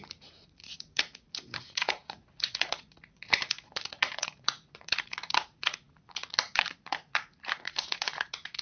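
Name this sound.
plastic wrapper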